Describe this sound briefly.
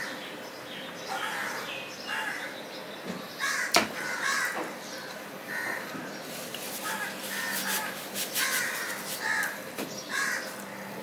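Crows cawing repeatedly in short, irregular calls.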